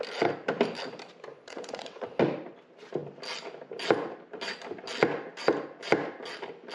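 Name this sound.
ratchet wrench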